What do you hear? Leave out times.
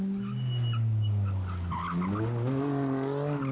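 Rally car engine at full throttle, its pitch climbing and dropping repeatedly with gear changes and lifts, with tyres scrabbling and loose gravel and debris spraying as the car passes close by.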